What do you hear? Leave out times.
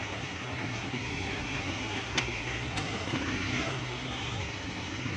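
Steady mechanical hum and noise.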